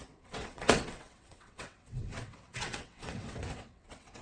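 A sheet of paper rustling and crackling in the hands as a thin broom-straw stick is worked through holes in it: several short crisp rustles, the sharpest about a second in.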